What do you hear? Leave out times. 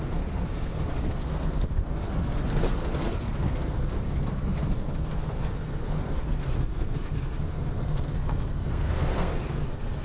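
Truck engine running with road noise, heard from inside the cab while driving.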